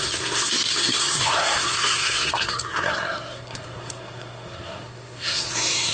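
Tap water running into a bathroom sink, with a few splashes, fading out about two and a half seconds in; a short breathy rush comes near the end.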